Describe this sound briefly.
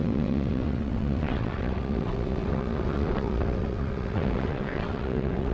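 Quad bike (ATV) engine running under way, its pitch shifting with the throttle over a steady rush of wind and ground noise.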